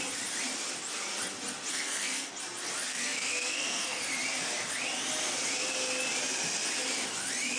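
Electric motors of two radio-controlled drift cars whining, the pitch rising and falling again and again as the throttle is worked through the corners.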